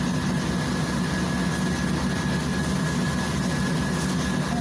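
Volgabus 5270G2 city bus's Yuchai YC6L280N natural-gas engine idling while the bus stands still, heard from inside the passenger cabin as a steady low hum, with a faint steady high-pitched whine above it.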